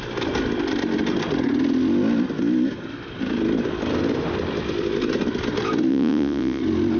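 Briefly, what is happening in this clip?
Enduro dirt bike engine being ridden hard on a trail.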